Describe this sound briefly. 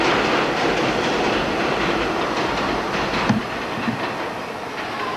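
New York City subway train running past, a steady rumble that fades as it goes.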